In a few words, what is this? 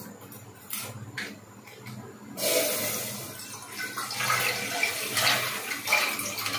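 pouring liquid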